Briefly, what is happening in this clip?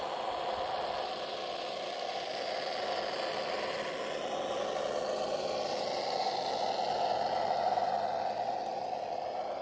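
Radio-controlled scale GAZ-66 truck driving over loose sand, its motor and drivetrain running with a steady whine, with rattling and scraping from the tyres and body.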